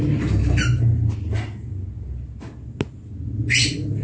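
A lovebird gives one short, shrill squawk near the end, the loudest sound here, after a single sharp click about three seconds in; a low steady hum runs underneath.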